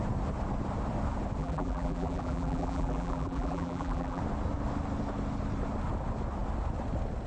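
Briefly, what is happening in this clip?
Motorcycle engine running under way, its pitch stepping up and down several times as the revs change, with wind buffeting the microphone.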